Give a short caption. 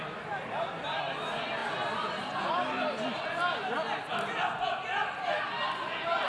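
Indistinct chatter of a crowd, with many voices talking over one another throughout, in a large indoor hall.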